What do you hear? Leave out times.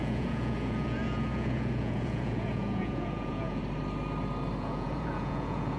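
Fire engine's engine running steadily at the scene, a loud constant drone, with a siren sounding over it.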